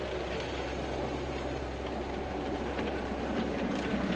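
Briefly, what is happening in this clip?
A Bobcat skid-steer loader's engine running as it pushes snow with its bucket.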